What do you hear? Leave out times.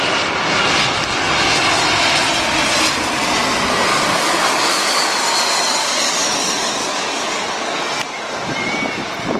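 Twin-engine jet airliner on final approach, gear down, passing low overhead.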